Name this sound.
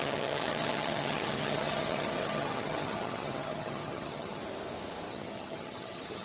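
train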